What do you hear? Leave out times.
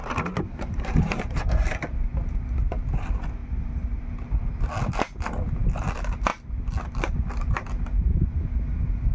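Unboxing a Funko Pop vinyl figure: the cardboard box and its clear plastic insert being handled.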